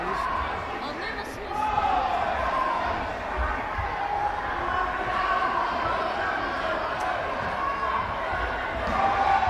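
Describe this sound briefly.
Indistinct voices echoing around a large sports hall, with a few sharp clicks and dull low thumps.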